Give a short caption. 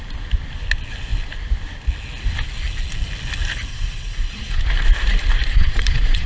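Mountain bike riding fast downhill, with wind buffeting the microphone and tyre rumble.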